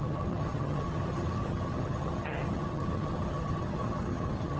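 Steady low hum of running equipment with one short, sharp knock about halfway through.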